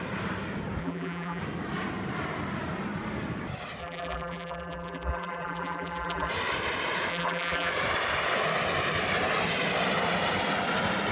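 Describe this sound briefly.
Canadian Forces Snowbirds CT-114 Tutor jets flying over, their single turbojet engines making a steady jet rush.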